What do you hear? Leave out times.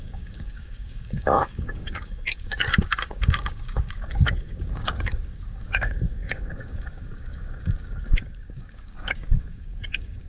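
Underwater sound picked up by a GoPro in its waterproof housing: scattered crackling clicks.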